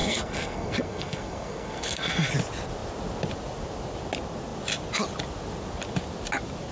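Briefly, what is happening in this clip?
Scattered sharp taps and scrapes of a sheep's hooves shifting on a rock over a faint steady outdoor ambience.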